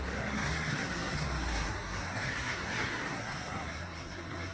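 Water poured in a steady stream from a plastic bottle, splashing onto banana leaves.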